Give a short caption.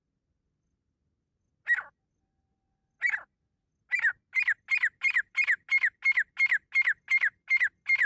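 Grey francolin calling: a few single, spaced calls, each a short falling note.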